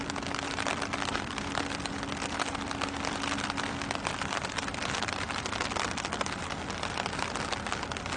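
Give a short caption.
Steady rain falling close to the microphone, a dense crackling hiss, with a faint low steady hum beneath it.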